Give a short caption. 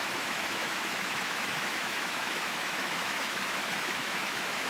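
A small stream cascading in thin falls over rock ledges: a steady, unbroken rush of running water.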